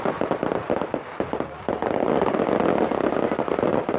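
Daylight fireworks going off in a dense, continuous barrage of rapid cracks and pops, easing briefly about halfway through before building again.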